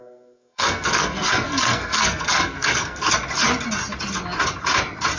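A parrot scraping and rubbing against a metal wire cage grate: rasping strokes repeating about three times a second, starting about a second in after a brief silence.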